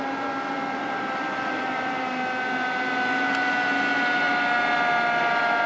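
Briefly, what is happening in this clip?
Federal Q2B mechanical siren on an approaching fire engine, winding down in a slow, steady fall in pitch.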